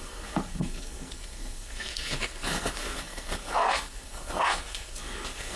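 Small sticky scraping and dabbing sounds of epoxy bedding compound being worked into a rifle stock's action inlet, with two louder brief rushing noises about three and a half and four and a half seconds in.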